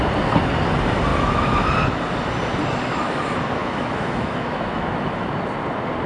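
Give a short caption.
A train moving on the rails.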